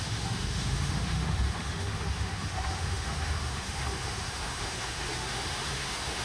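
Jets of an illuminated dancing fountain spraying and splashing onto wet paving, a steady rushing of water over a loud low rumble.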